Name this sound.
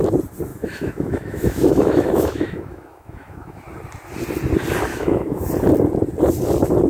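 dog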